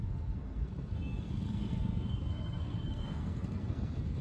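Rumble and rattle of a rickshaw ride through street traffic, with a thin steady squeal from about a second in until past three seconds.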